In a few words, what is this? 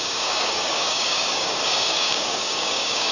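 plastic film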